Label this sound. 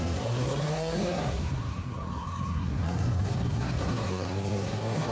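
car engine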